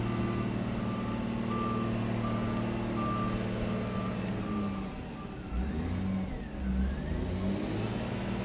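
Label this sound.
wheel loader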